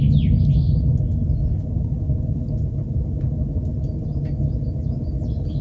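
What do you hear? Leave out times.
Small birds chirping and twittering in a pine forest.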